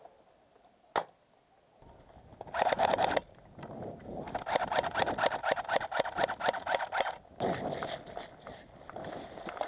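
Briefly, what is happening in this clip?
Airsoft guns, including an electric (AEP) pistol, firing rapid strings of shots.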